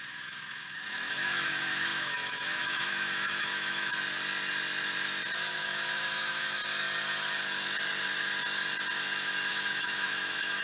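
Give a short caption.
Miniature three-cylinder steam engine with Maudslay reversing gear running at speed: a steady high-pitched whir and hiss.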